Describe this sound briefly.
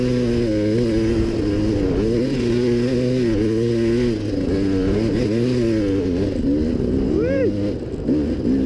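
Dirt bike engine working hard on a steep hill climb, its revs rising and falling constantly as the throttle is worked.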